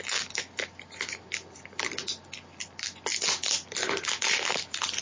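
Plastic and foil packaging of a Pokémon trading-card sample pack crinkling and tearing as it is opened by hand, in irregular crackles that get louder and busier about halfway through.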